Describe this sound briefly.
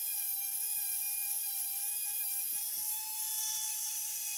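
Dremel rotary tool running at high speed with a brush attachment, polishing a die-cast metal toy jet. It makes a steady high whine that dips slightly in pitch now and then as the brush bears on the metal.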